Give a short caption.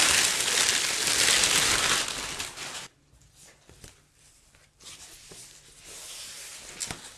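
Plastic packaging crinkling and rustling in bouts as a speaker is unwrapped by hand.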